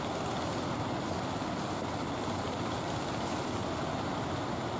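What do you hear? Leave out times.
Steady wash and rumble of small surf waves breaking along a sandy beach.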